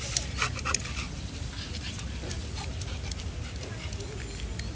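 A dog's paws pattering on asphalt as it trots up: a scatter of faint, irregular clicks over a low steady rumble.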